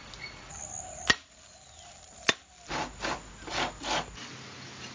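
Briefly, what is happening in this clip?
A run of cooking sounds.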